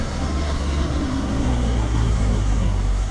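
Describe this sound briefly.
BMW R 1250 GS boxer-twin engine heard from the bike while riding, its revs rising and falling, over a steady rush of wind and road noise.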